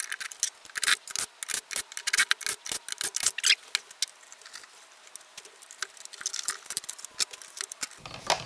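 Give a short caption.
Handling sounds of a battery module being worked out of its plastic pack case.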